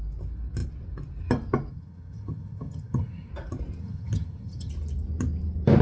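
Utensil clinking and knocking against a mixing bowl as cake batter is stirred by hand: irregular light clicks, two louder knocks about one and a half seconds in, and one loud knock near the end.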